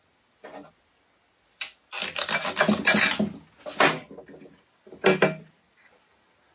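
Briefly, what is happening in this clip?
Metal clinks and knocks from engine parts being handled in an opened Lycoming O-360 crankcase with the crankshaft in place. A few single sharp knocks.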